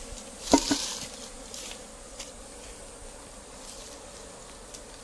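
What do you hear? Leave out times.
Wild honeybees buzzing steadily around a nest that has been cut open in a tree trunk.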